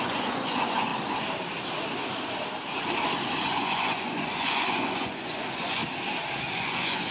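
Hollow-jet fire hose nozzle spraying a wide water fog at full flow: a steady rushing hiss.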